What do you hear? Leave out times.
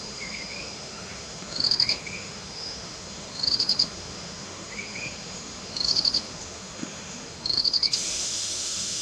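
Field ambience of insects and birds.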